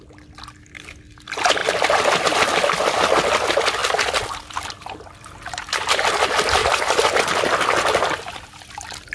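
Water splashing and sloshing in a metal basin as a hand scrubs a toy vigorously under the surface, in two loud bouts of about three seconds each, with a short lull between.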